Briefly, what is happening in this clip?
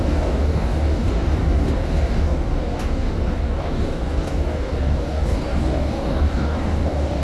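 Cabin noise on board a moving double-decker bus.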